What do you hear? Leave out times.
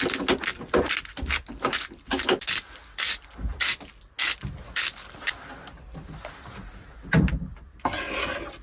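Irregular knocks, clicks and scraping of things being handled on wooden surfaces.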